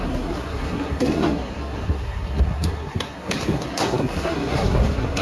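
Mitsubishi lift from 1985 with its sliding doors working: a knock at the start, then several sharp clicks and clunks of the door gear over a steady low machine hum.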